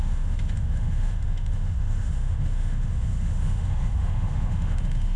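A truck's engine running with a steady low rumble.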